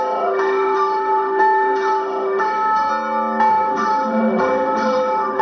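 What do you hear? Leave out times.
Church bells ringing a steady peal.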